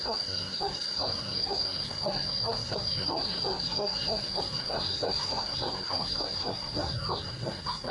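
A rabbit chewing papaya leaves, about three short crunchy chews a second, against a steady high chirring of crickets.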